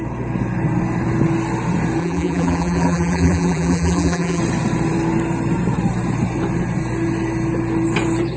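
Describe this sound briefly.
John Deere compact excavator's diesel engine running steadily as the machine moves and digs soil. A humming tone swells and fades at times over the steady engine sound.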